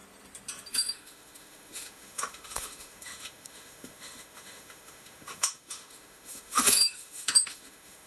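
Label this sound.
bird toy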